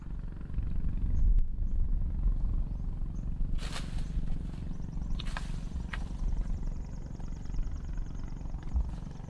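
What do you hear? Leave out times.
Low, steady rumble of wind on the microphone.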